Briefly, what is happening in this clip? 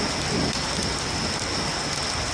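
Steady rain with several low rolls of thunder, mostly in the first two thirds. Under it runs a constant high chirring of crickets, with scattered sharp pops and ticks throughout.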